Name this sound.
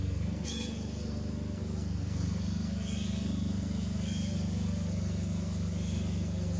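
engine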